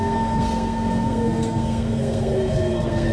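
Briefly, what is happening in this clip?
Interior of a Singapore MRT train braking into a station.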